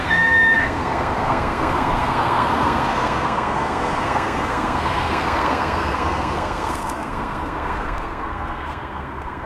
Binckhorst Mapping Project: Los Gallos. 12-02-2011/16:40h - Binckhorst Mapping Project: Los Gallos
Binckhorst Mapping Project: Los gallos